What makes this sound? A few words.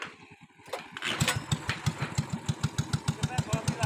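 boat engine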